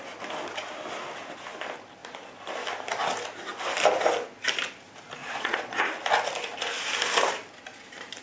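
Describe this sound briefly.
Unboxing handling noise: a cardboard box opened and plastic-bagged parts and foam packing rustling as they are lifted out and set on a table, with scattered small clinks and taps.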